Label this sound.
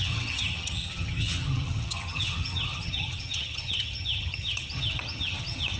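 animal call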